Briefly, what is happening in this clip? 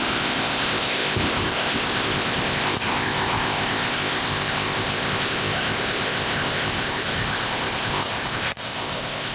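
Loud, steady rushing background noise of an industrial shop floor.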